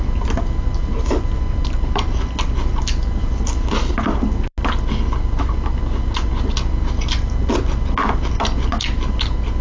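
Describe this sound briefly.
Wooden chopsticks clicking and scraping against a glass salad bowl, with some chewing: irregular light clicks over a steady low hum.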